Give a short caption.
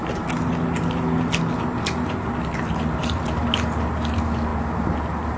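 Close-up chewing of a crispy fried breaded fish nugget, with many small, sharp crunches.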